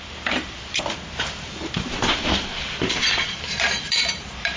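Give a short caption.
Hand tools and bicycle parts being handled during a bike build: irregular clicks and metallic knocks.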